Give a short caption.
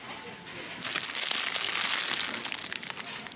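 Plastic wrapper of a multipack of instant noodles crinkling as it is handled, in two loud bursts.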